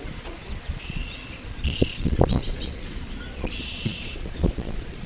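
Birds calling in short buzzy bursts over a low rumble of wind on the microphone, with a few brief low knocks about two seconds in as a small bass is handled on the boat.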